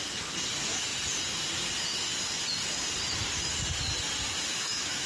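Outdoor rural ambience: a steady background hiss with a few faint, short bird chirps, and a brief low thump about four seconds in.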